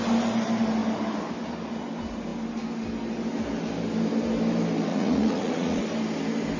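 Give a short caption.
A motor vehicle engine running steadily with a continuous hum.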